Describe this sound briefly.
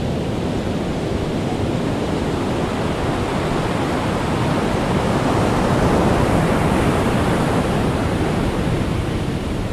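Ocean surf.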